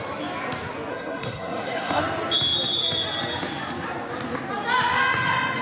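A volleyball bounced on a hardwood gym floor, a knock roughly every half second, under a steady chatter of voices. About two and a half seconds in comes a short referee's whistle for the serve, and the voices grow louder near the end.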